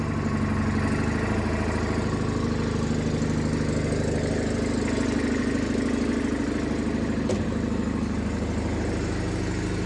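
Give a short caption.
John Deere 420 garden tractor's Onan two-cylinder engine running steadily after a drive shaft replacement.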